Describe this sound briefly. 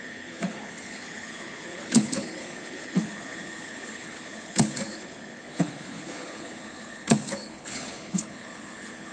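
Sheet feeder, conveyor belt and SAVEMA SVM 32I thermal transfer printer running a paper job.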